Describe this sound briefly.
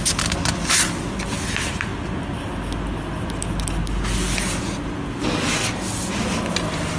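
Paper rustling and notebook pages being handled and turned, with a pen writing on the paper.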